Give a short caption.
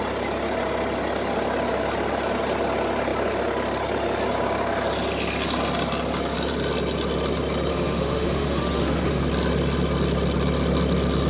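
Erkunt Kıymet M 95 Lüks tractor's diesel engine running steadily while pulling a spring-tine cultivator through the soil.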